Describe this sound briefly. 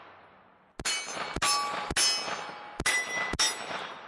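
Taran Tactical STI 2011 Combat Master 9mm pistol firing strings of rapid shots, with pauses between strings. Steel targets ring out briefly after hits.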